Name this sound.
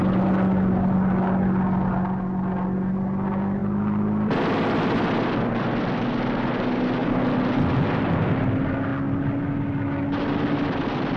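airplane engine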